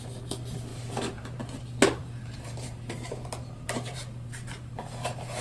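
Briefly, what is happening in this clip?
Cardboard packaging box being handled and its flaps folded open.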